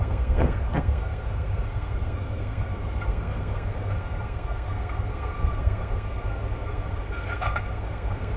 Suezkade, Den Haag - hydrophone rec from a little platform
Mic/Recorder: Aquarian H2A / Fostex FR-2LE